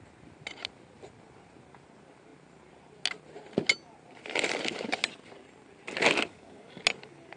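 Old metal hand tools and parts clinking and knocking together as they are rummaged through in a cardboard box, with two louder bursts of scraping and rustling around the middle.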